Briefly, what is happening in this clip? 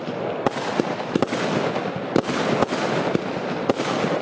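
Piromax Ballistic 64-shot, 20 mm consumer firework battery (cake) firing in quick succession.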